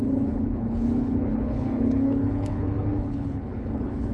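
Nissan Patrol Y62's engine and drivetrain heard inside the cabin while driving, a steady hum that dips about a second in and then rises a little. The car's automatic transmission slips and will not pull in the higher gears.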